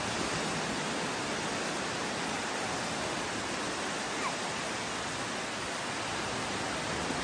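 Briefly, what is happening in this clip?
Steady wash of sea surf breaking on a sandy beach, an even hiss with no clear rhythm.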